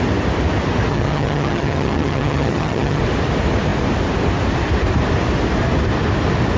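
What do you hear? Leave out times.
Steady rushing wash of small ocean surf breaking.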